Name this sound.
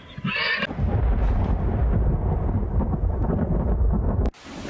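thunderstorm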